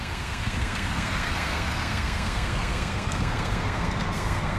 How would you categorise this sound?
Sound effects > Vehicles